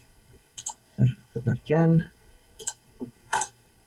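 A mostly quiet stretch with a few faint, sharp clicks spread through it and a brief murmured voice sound near the middle.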